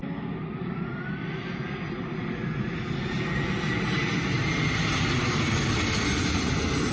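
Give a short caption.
Jet airliner engines heard outdoors.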